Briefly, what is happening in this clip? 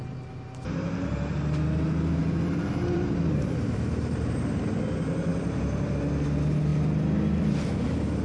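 Alexander Dennis Enviro300 single-deck bus heard from inside the saloon while on the move.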